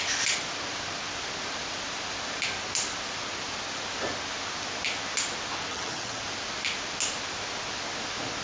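Sharp clicks in pairs, four times, the two clicks of each pair about a third of a second apart: a push-button switch pressed and released, cycling the LED light bar through its colours and flash modes.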